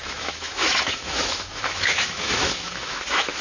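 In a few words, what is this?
bubble wrap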